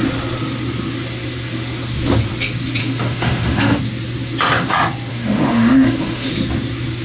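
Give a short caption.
Scattered knocks and clatters of hard objects being handled over a steady background hiss.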